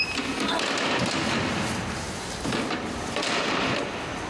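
A plastic tub knocking and scraping on a weighing scale, with cloth rustling, as it is handled and wiped out; a brief high beep sounds right at the start.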